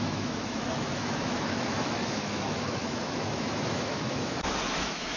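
Rushing floodwater of a swollen, churning river: a steady, dense rush of fast-moving water. About four and a half seconds in, the sound changes abruptly to a second stretch of floodwater rushing.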